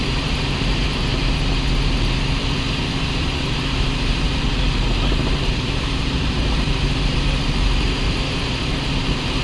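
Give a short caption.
A light helicopter's engine and main rotor heard from inside the cabin in level cruise flight: a steady, loud drone with a low hum under a wide hiss that does not change.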